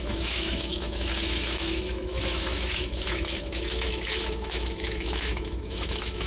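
Adhesive craft vinyl being peeled off its paper release liner and handled on a workbench: a stream of crinkles and small crackles, easing off near the end.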